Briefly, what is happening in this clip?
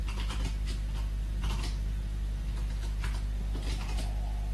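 Computer keyboard being typed on: faint, scattered key clicks in short runs over a steady low hum.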